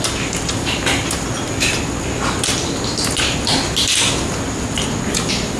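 Chewing, lip-smacking and small crunches of two people eating roasted egret with their hands: irregular short wet clicks, about three a second.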